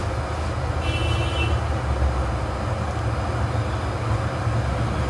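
Hot air rework station blowing steadily on a phone motherboard, a continuous airy rush over a low rumble, heating the glued CPU to loosen it for removal.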